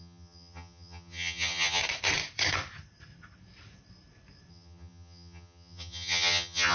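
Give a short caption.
Velcro on plastic toy fruits ripping apart as each fruit is split into halves.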